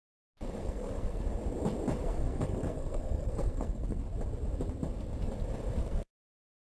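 Polish PKP fast train's carriages running on the rails, heard from an open window of the train: a steady rumble with irregular sharp clicks of the wheels over rail joints and points. The sound starts suddenly about half a second in and cuts off abruptly about a second before the end.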